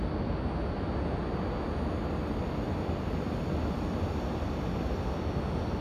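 Steady rushing hum from an E5 series Shinkansen standing at the platform, with a thin high whine above it.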